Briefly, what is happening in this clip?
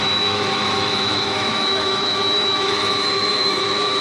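Snack food extruder machine running steadily: an even mechanical drone with a constant high whine over it.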